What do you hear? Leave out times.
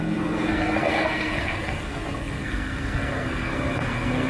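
Porsche Cayenne S's V8 engine revving up and down as the SUV drifts across a wet grass field, its pitch rising and falling.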